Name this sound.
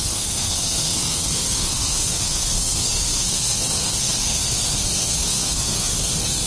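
cicadas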